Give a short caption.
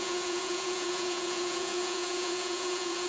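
Shapeoko CNC router's Carbide 3D spindle running at a steady high whine while milling a black acrylic sheet.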